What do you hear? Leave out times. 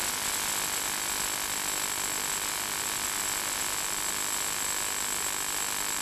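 Steady static hiss with a constant thin high-pitched whine, unchanging throughout: noise on the audio channel of an analog FPV video downlink.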